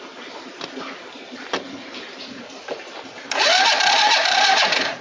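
Electric starter of a Traxx Moby 50cc four-stroke scooter cranking the engine for about a second and a half with a wavering whine, after a couple of light clicks. It stops without the engine catching, on a bike that won't start even though its spark is good.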